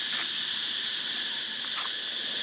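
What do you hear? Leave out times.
Steady insect chorus, a continuous high-pitched buzz.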